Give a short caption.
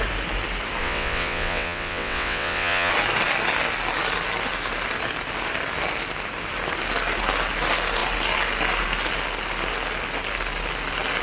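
Steady rain falling and splashing on hard surfaces.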